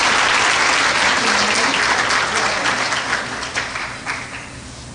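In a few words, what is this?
applause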